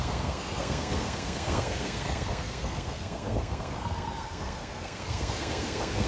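Ocean surf washing on the beach, a steady rush, with wind buffeting the microphone in gusty low rumbles.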